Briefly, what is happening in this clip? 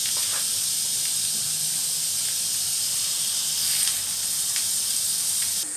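Steady hiss of a gas hob burner and a pot of chicken pieces in water coming to the boil, throwing up scum.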